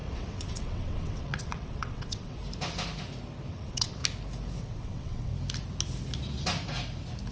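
Light scattered clicks and taps of small plastic bottles, caps and a syringe being handled on a tabletop while a reagent bottle is being opened, with a brief squeak near the end.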